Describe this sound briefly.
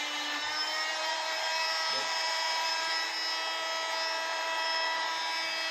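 Electric oscillating cast saw running with a steady high whine, its pitch wavering as the blade is worked along a leg cast to cut it off.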